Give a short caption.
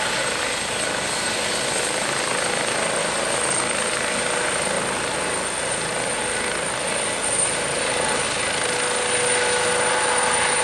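Airbus H135 (EC135) twin-turbine helicopter with a fenestron tail rotor, running at flight power as it lifts off and climbs.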